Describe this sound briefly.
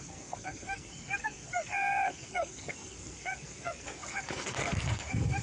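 A quail flapping its wings hard inside a wire trap.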